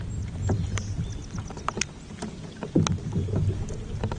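Scattered knocks and clicks on a plastic kayak as a landing net holding a bass is lifted aboard, with a quick run of light ticks about a second in and a heavier knock about three seconds in.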